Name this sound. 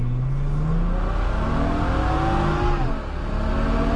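car engine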